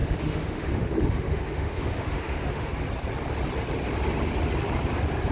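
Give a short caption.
Strong wind buffeting the microphone: a steady, uneven low rumble with no distinct events.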